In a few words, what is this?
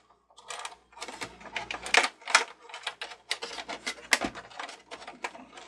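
plastic parts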